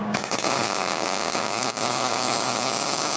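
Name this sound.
MIG welder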